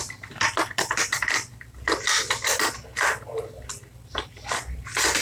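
Irregular clicks and crackles of small objects being handled close to the microphone, with no steady rhythm.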